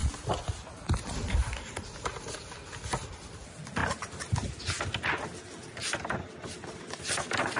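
Paper pages of colouring books being flipped by hand: irregular rustles and soft flaps, the loudest about four and a half seconds in.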